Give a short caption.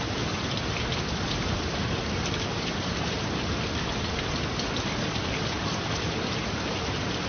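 Steady rain falling, an even hiss with scattered small drop ticks and a faint thin high tone above it.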